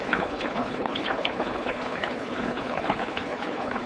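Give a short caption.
Fish cakes deep-frying in a pot of hot oil: a steady bubbling hiss with scattered crackles and pops throughout.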